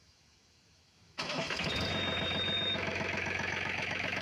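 Mahindra OJA 2127 compact tractor's diesel engine started with its push-button starter. It is quiet for about a second and a half, then cranks briefly, catches suddenly and settles into a steady idle. A high steady beep sounds for about a second just after it catches.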